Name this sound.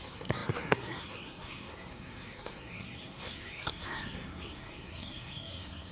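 birds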